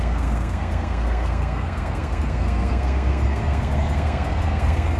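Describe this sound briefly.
Steady road traffic on a busy multi-lane road: a continuous wash of passing cars with a deep low rumble.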